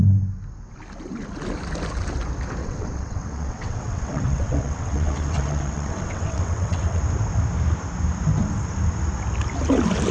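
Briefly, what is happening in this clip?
Canoe being paddled on a calm river.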